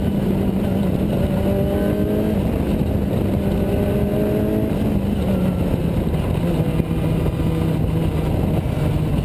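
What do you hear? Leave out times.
Juno SSE race car's Honda Type R four-cylinder engine at high revs, heard from inside the cockpit under heavy wind and road noise.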